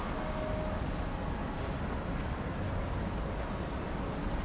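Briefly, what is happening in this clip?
Steady background rumble and hiss with no distinct events, like the general ambient noise of a large hall.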